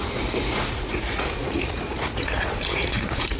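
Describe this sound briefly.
Several people biting into and chewing sugar-coated fried twisted doughnuts (kkwabaegi), close to the microphone: irregular crunchy bites and chewing.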